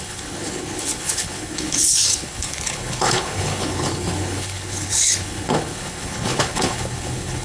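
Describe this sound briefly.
Light clicks and scrapes of small ceramic insulator pieces being slid onto thermocouple wire legs and handled on a workbench, with soft rustling in between.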